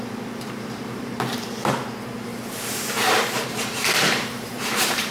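Hands handling trading cards and packaging on a desk: a sharp click about one and a half seconds in, as of a hard plastic card holder set down, then a few soft scraping and rustling swishes.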